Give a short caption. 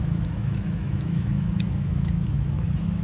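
A long-tailed macaque sucking and licking its fingers, with small scattered wet mouth clicks, over a steady low rumble.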